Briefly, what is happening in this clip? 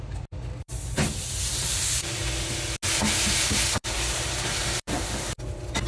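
Ground meat frying in a skillet on the stovetop, sizzling and hissing in short stretches.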